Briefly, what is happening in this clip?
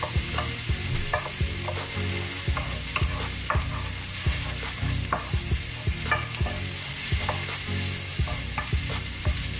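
Wooden spoon stirring and scraping diced carrots and peas in a hot frying pan, with irregular knocks of the spoon against the pan over a steady sizzle of frying.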